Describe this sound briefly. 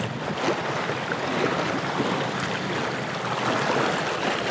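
Sea water splashing and sloshing around a person wading chest-deep and dragging a net, over small waves lapping.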